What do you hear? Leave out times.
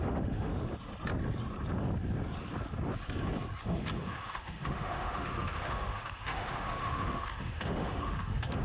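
Stunt kick scooter's wheels rolling over the asphalt rollers and berms of a pump track: a steady rumble with a whir, broken by frequent clicks and knocks.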